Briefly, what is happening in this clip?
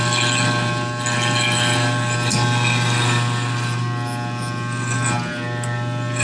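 Corded electric hair clippers running with a steady electric buzz, set with the blade lever opened for a longer cut.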